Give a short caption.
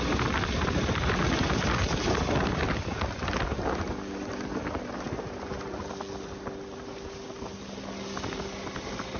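Motorcycle engine running as it is ridden, its pitch stepping up and down with speed and gear changes.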